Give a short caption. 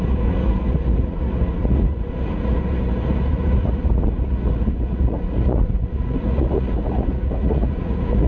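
High-speed catamaran ferry Condor Vitesse under way: its engines give a steady drone with a constant hum, heard from the open deck over a rush of wind and water.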